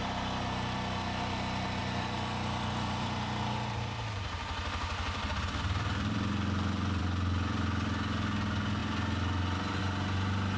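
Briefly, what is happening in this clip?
Arctic Cat Prowler 550 UTV's single-cylinder engine running steadily while the vehicle pushes snow with its front plow, heard from inside the canvas cab.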